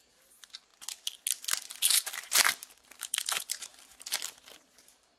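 Hockey card pack wrapper being torn open and crinkled, a run of sharp crackles over about four seconds, loudest around the middle.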